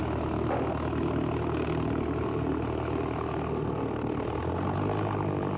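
Ski-equipped bush plane's propeller engine idling steadily, its pitch lifting slightly about four and a half seconds in.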